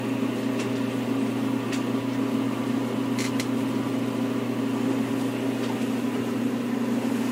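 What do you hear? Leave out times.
A steady low hum, as from a running appliance or fan, with a few faint clicks.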